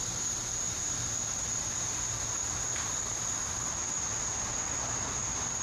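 Insects singing in a steady, unbroken high-pitched drone, one continuous tone that never pauses, over a faint low rumble.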